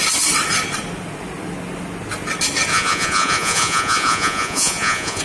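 Small steel spoon scraping round the inside of a frying pan, spreading ghee: quick rubbing strokes with a faint metallic ring. They come in two bouts, the first stopping about half a second in and the second starting about two seconds in.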